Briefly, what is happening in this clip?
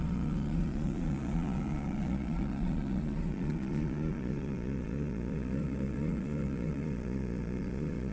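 Kawasaki ZX-25R's 250 cc inline-four running at a steady idle while warming up, heard through a DX Generation GPR aftermarket exhaust.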